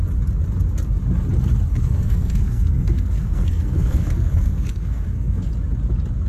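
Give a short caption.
Steady low road and engine noise of a car being driven, heard from inside the cabin, with a few light clicks now and then.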